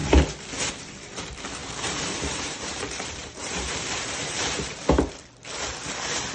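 Thin plastic bag rustling and crinkling as it is worked off a plastic folding washing machine. There is a short thump about four and a half seconds in.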